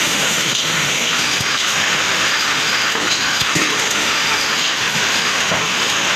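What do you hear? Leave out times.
Belt-driven metal-spinning lathe running steadily, turning an aluminium pot.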